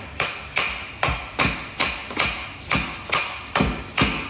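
A mallet striking a joint of an old wooden rocking chair in a steady run of light blows, about two to three a second, knocking apart a joint that is held with nails.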